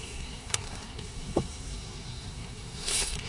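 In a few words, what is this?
ambience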